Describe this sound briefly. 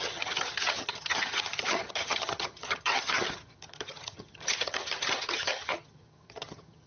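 A single latex 260 modeling balloon being twisted and handled.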